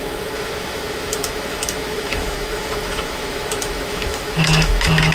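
Computer keyboard typing: a few scattered key clicks, then a quick run of keystrokes about four and a half seconds in as an IP address is typed.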